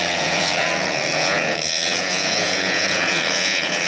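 Several motocross bikes' engines running and revving at once, their pitch wavering up and down unevenly.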